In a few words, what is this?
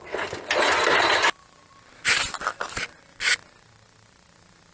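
handling noise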